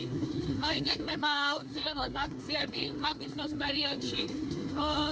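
A woman talking over a steady, even machine hum from an aircraft parked beside her.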